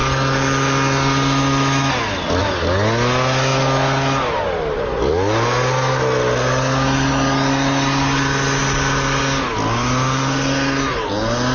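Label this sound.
garden power tool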